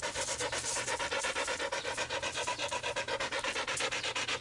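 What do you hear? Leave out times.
A dog panting quickly and steadily, the panting swelling louder and softer a few times.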